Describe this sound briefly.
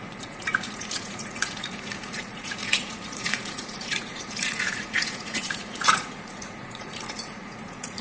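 A thin stream of tap water trickling into a steel bowl in a sink while hard-boiled eggs are peeled, with many small, sharp crackles and clicks of eggshell breaking off.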